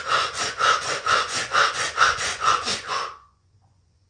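A man breathing hard and fast through the open mouth, about two sharp breaths a second, like the short gasping breaths under a cold shower. The breathing stops abruptly about three and a half seconds in.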